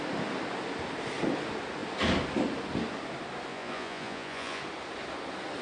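Steady rush of wind and sea noise on a phone microphone, with one sharp knock a little over one and a half seconds in and a few lighter knocks around it.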